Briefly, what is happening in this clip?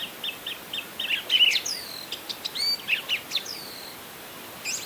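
Small birds chirping and singing, with quick runs of rapidly repeated notes, over a faint steady hiss.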